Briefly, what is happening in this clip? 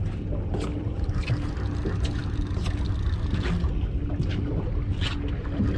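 Boat engine running steadily under wind and water noise.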